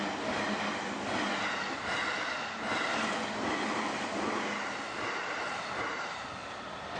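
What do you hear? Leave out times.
A JR West 221 series electric train clattering past over the rail joints. A level-crossing warning bell follows with a rapid, even ringing.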